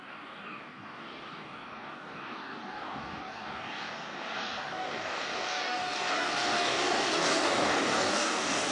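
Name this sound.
jet airliner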